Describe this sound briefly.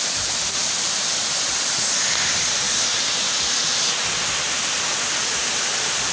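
Waterfall rushing steadily as water pours down over rock close by, a constant full hiss.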